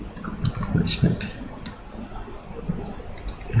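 A few faint, scattered clicks from a computer's pointing input as a pen tool is selected in a whiteboard app.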